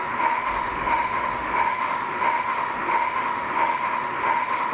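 Steady, hissing atmospheric drone of a film soundtrack, pulsing about twice a second.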